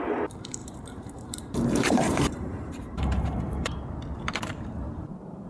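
Food-prep sounds in quick succession: mashed potato squishing in a stainless steel bowl, then a spoon scraping as mash is spread into potato skins, with a louder clatter and brief metallic ring near the middle and a few sharp clicks later.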